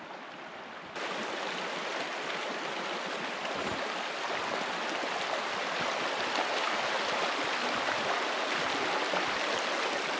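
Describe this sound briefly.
Shallow mountain creek rushing steadily over a stony bed.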